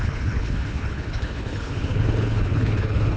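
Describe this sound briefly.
Motorcycle engine pulling away from walking pace after a speed breaker, with road and wind noise.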